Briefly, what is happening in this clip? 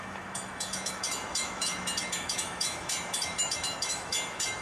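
Railroad grade-crossing warning bell ringing rapidly and steadily as a freight train approaches.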